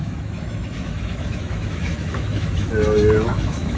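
A steady low rumble of machinery runs throughout. About three seconds in, a short pitched sound like a brief voice cuts across it.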